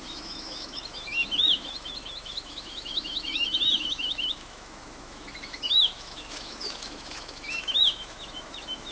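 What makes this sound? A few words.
songbird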